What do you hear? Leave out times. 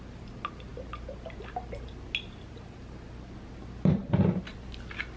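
Small ticks and wet drips as hot sauce is shaken onto a fried birria taco.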